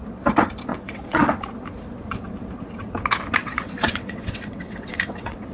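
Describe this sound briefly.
Sheet-metal housing pieces of a SnapMaker 2.0 3D printing module being handled and fitted together: scattered light clicks and taps of metal parts, with a few sharper knocks.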